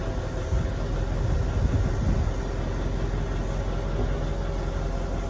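Mercedes E55 (W211) running at a standstill with a steady, even hum, heard from inside the cabin, while the AirMatic suspension is commanded to raise the front axle.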